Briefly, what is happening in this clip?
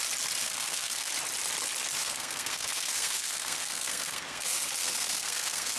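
Aluminium foil crinkling and crackling steadily as hands fold and crimp it around a dish.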